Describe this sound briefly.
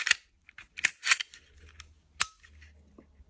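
HS H11 RDR (Springfield Hellcat RDR) pistol being reassembled and handled: the steel slide sliding onto the polymer frame rails, giving a series of short scrapes and clicks.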